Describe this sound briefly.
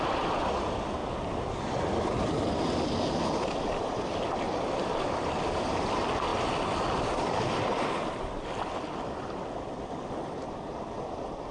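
Small waves washing in over a shallow reef flat.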